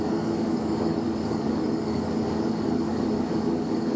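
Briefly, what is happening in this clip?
ATR 42-500's Pratt & Whitney PW127 turboprop and six-blade propeller, heard from inside the cabin.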